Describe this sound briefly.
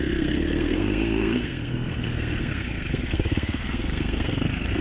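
Husqvarna FC350 dirt bike's four-stroke single-cylinder engine running under way, its revs rising and falling unevenly with the throttle. Scattered clattering comes from the bike over rough ground.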